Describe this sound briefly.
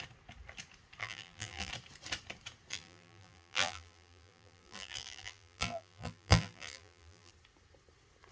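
Electric screwdriver driving screws into a paintball marker's body in several short bursts.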